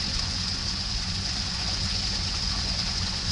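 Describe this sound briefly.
Water running steadily over rocks and roots, with an even trickling, splashing hiss and a low steady hum underneath.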